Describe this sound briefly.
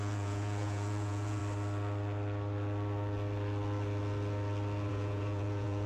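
Airboat's engine and aircraft-type propeller running steadily at cruising speed, a loud, even drone.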